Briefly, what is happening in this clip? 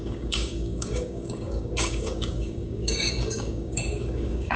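Metal fork and spoon clinking and scraping against a ceramic plate while twirling spaghetti: scattered light clinks, about eight in all, irregularly spaced.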